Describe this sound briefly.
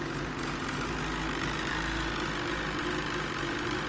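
Lynx Radien snowmobile's two-stroke engine idling steadily on the stand.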